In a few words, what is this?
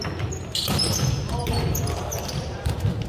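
volleyball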